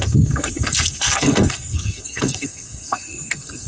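A series of clicks and knocks, with a brief rustle, from a prawn and gear being handled in a small aluminium boat. The loudest knock comes about one and a half seconds in. A steady high-pitched hum runs underneath.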